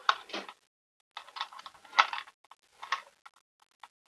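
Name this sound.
wire handling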